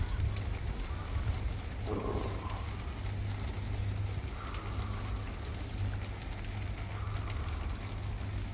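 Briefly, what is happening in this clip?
Light rain pattering and dripping as many scattered small ticks, over a steady low rumble.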